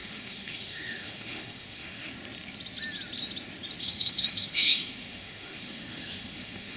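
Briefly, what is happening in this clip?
Wild turkey gobbler gobbling.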